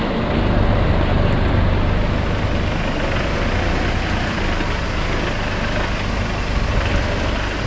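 Nissan Navara's engine running steadily at low revs as the ute moves slowly along a dirt track, heard from a microphone held outside the cab window, with a low drone under a haze of tyre and outside noise.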